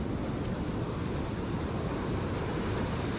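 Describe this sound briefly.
Ocean surf washing in steadily, with wind buffeting the microphone.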